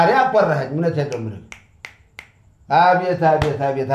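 A man talking, with a pause in the middle broken by a few short, sharp clicks, and one more sharp click under his voice near the end.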